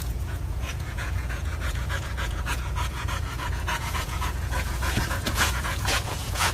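A dog panting in short, quick breaths over a steady low hum.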